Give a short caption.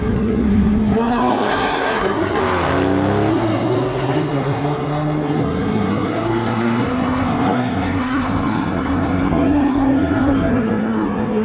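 A Camaro SS 6.2 V8 and a twin-turbo Porsche 997 Turbo flat-six accelerating hard together from a standing drag-race start. The engines hold steady revs.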